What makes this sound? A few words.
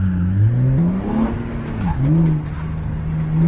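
drift car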